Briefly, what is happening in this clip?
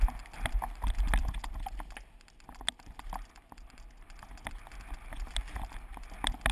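Mountain bike rolling fast down rough forest singletrack, rattling and clicking in quick irregular knocks as it bounces over the trail, over a low rumble.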